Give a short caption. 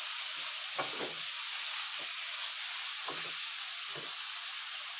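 Chunks of meat sizzling steadily in hot rendered animal fat in a karahi.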